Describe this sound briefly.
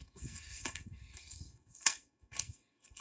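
Plastic DVD cases being handled: a few sharp clicks and knocks as cases are set down and picked up, with soft rubbing and handling noise between them.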